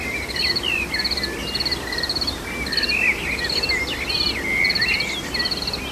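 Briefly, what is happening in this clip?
Small birds singing in short, quick chirpy phrases.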